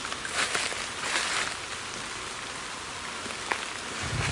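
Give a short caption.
Footsteps crunching and crackling through dry leaf litter and twigs, at an irregular pace, over a steady hiss.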